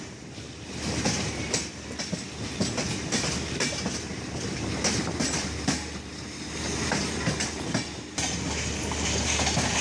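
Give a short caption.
Wheels of a moving Rajdhani Express passenger coach running over rail joints and points, with an irregular clickety-clack over a steady rumble, heard from an open coach door. The loudness dips briefly a few times.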